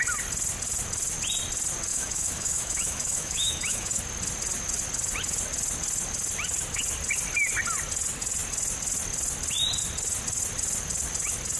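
A steady, pulsing high-pitched insect chirring, with a bird's short whistled calls sliding downward in pitch every couple of seconds.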